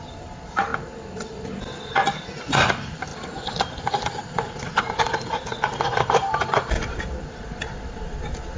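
Handheld can opener cutting open a steel food tin: a few sharp clicks and knocks, the loudest about two and a half seconds in, then a run of quick small clicks for about three seconds as the cutting wheel is cranked around the rim.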